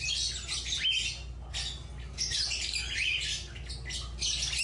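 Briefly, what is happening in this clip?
Fischer's lovebirds chattering: dense, shrill chirps and squawks in bursts separated by brief pauses.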